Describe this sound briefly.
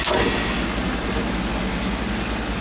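Smartphone camera shutter firing in burst mode.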